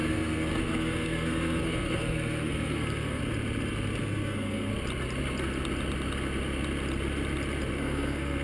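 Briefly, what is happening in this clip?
Yamaha XTZ125 motorcycle's single-cylinder four-stroke engine running under way, its pitch holding steady and stepping down a few times.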